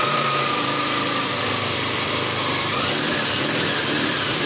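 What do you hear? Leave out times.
Honda CG 125 Fan's air-cooled single-cylinder four-stroke engine running just after start-up, freshly rebuilt after a gearbox-noise repair.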